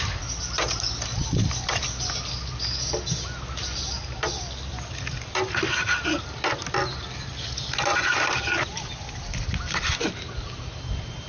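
Kitchen knife cutting cooked pig lung on a wooden cutting board, with irregular knocks of the blade striking the board.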